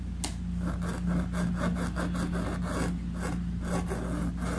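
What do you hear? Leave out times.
Small paintbrush scrubbing paint into cloth stretched tight in an embroidery hoop: runs of quick, repeated rubbing strokes.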